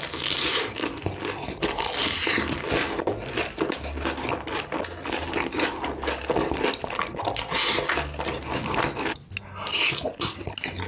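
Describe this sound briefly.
Close-miked eating: loud crunching bites into a breaded, deep-fried snack coated in cheese sauce, with wet chewing in between.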